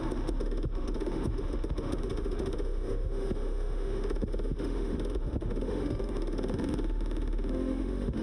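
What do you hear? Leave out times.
Dirt bike engine running at low trail speed, its revs rising and falling as the throttle is worked.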